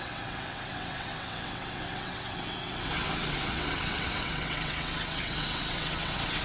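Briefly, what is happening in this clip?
Portable petrol generator running steadily with an even engine hum.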